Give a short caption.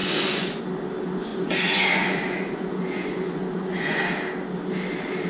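A woman breathing hard under exertion during a set of resistance-band bicep curls.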